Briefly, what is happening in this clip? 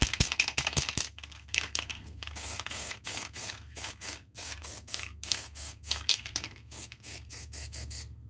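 Aerosol spray paint can hissing in many short bursts with brief gaps, as yellow paint goes onto a small plastic part.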